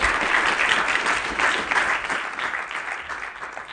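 Conference audience applauding at the end of a talk. The applause is loudest in the first second or two, then dies away toward the end.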